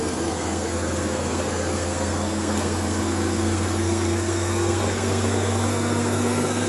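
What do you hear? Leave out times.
Bus engine and road noise heard from inside the bus. It swells as the bus picks up speed, with a slowly rising whine.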